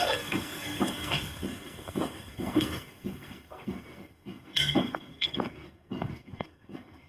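A steel spatula stirring in a pan of water, fading out, then several sharp clinks and scrapes of the spatula against a steel plate as fried peanuts, onion and peas are scooped up.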